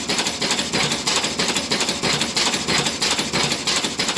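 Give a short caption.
Lister L type 6.5 hp petrol stationary engine running at a steady speed, a fast, even ticking beat with no let-up.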